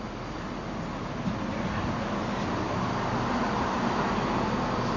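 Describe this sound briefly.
Diesel multiple-unit passenger train pulling into the platform and running close past as it slows. Its rumble grows steadily louder.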